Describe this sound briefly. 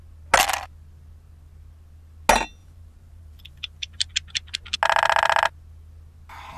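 Cleaver chopping through a wooden figurine on a wooden cutting board: a few sharp knocks, the two later ones the loudest. A quick run of about seven short high pips follows.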